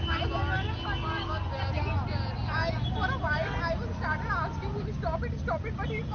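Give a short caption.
A woman talking over the steady engine and road rumble of a moving auto-rickshaw, heard from inside the cabin.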